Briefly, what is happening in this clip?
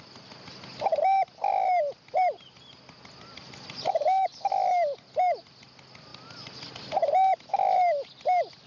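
Spotted doves cooing.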